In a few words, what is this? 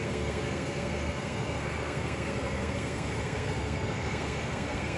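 car wash machine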